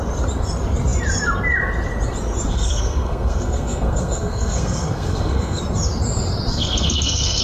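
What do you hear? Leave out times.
Birds chirping and calling.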